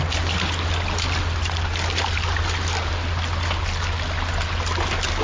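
Sea water washing and trickling over a rock shelf, over a steady low rumble, with many scattered small clicks and drips.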